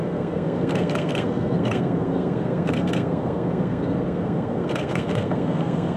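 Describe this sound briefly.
A steady low hum with wind and water noise, broken a few times by short runs of quick, sharp clicks.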